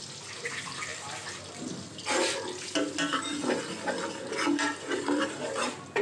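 Metal ladle stirring masala gravy in a large aluminium pot over the heat, the gravy sizzling. From about two and a half seconds in come many scrapes and clinks of the ladle against the pot, while water is poured in from a jug.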